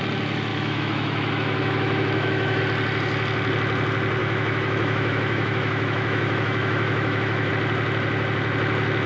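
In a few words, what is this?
tractor engine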